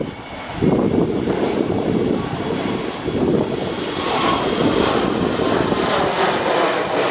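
Jet engines of a Tigerair Taiwan Airbus A320-family airliner passing low overhead: a continuous rumble and roar. It grows fuller and higher-pitched from about halfway through as the aircraft comes over.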